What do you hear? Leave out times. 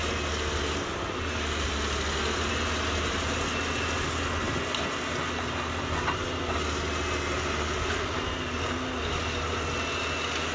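Caterpillar 320C hydraulic excavator's diesel engine running steadily as the machine works, a constant low drone, with a few sharp cracks of breaking brush and branches.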